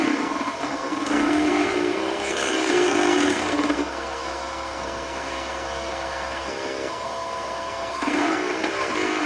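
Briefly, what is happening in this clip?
MakerBot Thing-O-Matic 3D printer at work: its stepper motors whine in several tones as the extruder head and build platform move, the pitch sliding up and down and changing with every move, with short steady stretches in between.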